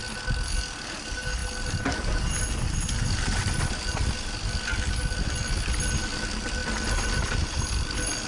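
Mountain bike riding down a dirt singletrack, heard from a camera on the bike or rider: a continuous low rumble of wind and tyres on the trail, with scattered clicks and knocks from the bike rattling over bumps, one sharper knock about two seconds in.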